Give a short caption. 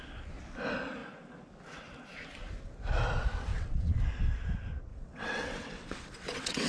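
Climbing rack of cams and carabiners clinking and scraping on the harness as the climber moves on sandstone, with the climber's hard breathing and rumbling wind on the microphone.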